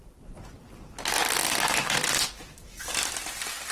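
A deck of tarot cards being shuffled, the two halves riffled together: a quick fluttering run of card flicks starting about a second in and lasting about a second, then a softer second run near the end.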